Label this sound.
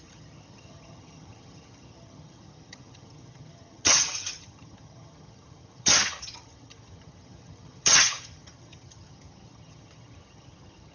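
air rifle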